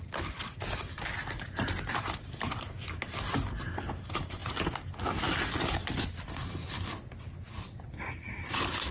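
Paper banknotes being flicked through and counted by hand: a string of quick, soft rustles and snaps of paper, with a quieter spell about seven and a half seconds in before the flicking picks up again.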